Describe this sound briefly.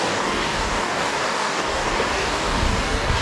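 Steady rushing of a river's white-water current running over rocks.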